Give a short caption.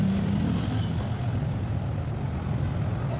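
Steady low rumble of road traffic, motor engines running without a break.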